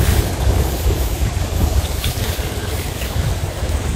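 Wind buffeting a phone microphone outdoors: an uneven low rumble with faint hiss above it.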